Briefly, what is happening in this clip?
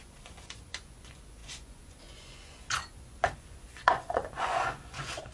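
Hands and a glue brush working PVA-soaked paper on a cutting mat: soft rubbing with scattered light taps.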